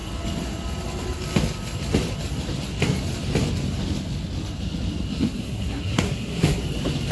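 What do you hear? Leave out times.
London Overground Class 710 electric multiple unit pulling away, a low rumble broken by irregular sharp clicks as its wheels pass over rail joints and pointwork.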